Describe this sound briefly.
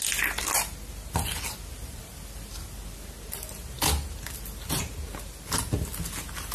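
Fingers pressing, squeezing and stretching a sticky slime mixed with small chunks, making faint sticky crackles and pops.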